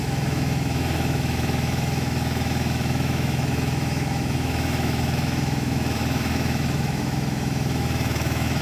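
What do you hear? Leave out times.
Engine of a small movable backhoe running steadily as its hydraulic boom digs and swings.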